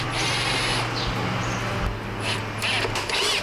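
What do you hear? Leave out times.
Electric drill boring a 7 mm hole through a resin trunk lid: a steady motor hum with repeated short grinding bursts as the bit cuts into the plastic.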